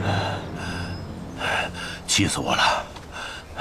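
An elderly man panting and gasping heavily in fury, about four hard breaths with a short voiced groan partway through.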